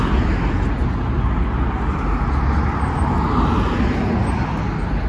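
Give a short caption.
Street traffic.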